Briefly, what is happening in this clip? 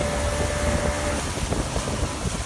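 Motorboat engine running steadily at speed over rushing wake water and wind on the microphone.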